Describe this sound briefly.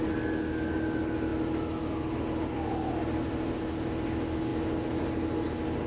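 Orion VII Next-Generation city bus running, heard from inside the cabin.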